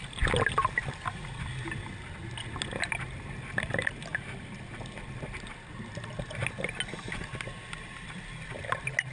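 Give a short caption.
Underwater recording of a scuba diver's exhaled bubbles from the regulator, coming in gurgling bursts.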